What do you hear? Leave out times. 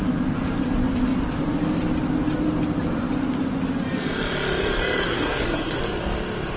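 Azimut 66 motor yacht's engines running with a steady low drone as it cruises past.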